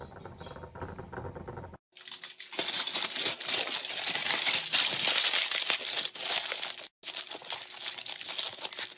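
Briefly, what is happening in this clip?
Aluminium foil being crinkled and pressed around a glass jar, a loud dense crackling in two stretches with a brief break between them.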